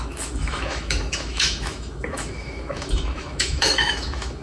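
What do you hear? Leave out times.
Eating sounds: chewing pork offal, with mouth clicks and occasional clinks of plates and bowls.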